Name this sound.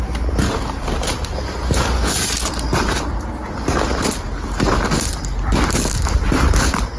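footsteps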